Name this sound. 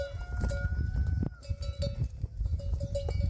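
animal bell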